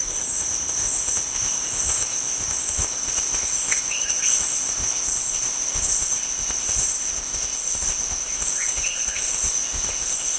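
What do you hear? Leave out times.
Steady high-pitched drone of forest insects.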